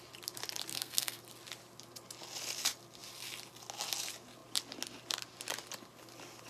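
Plastic snack wrapper crinkling softly in the hands in short, irregular bursts, with faint crunching from the puffed corn snack stick being eaten.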